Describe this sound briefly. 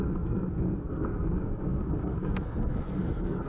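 Steady rumble of a road bicycle riding uphill on asphalt, its tyres and drivetrain picked up through a bike-mounted camera, with light wind on the microphone and a few faint clicks.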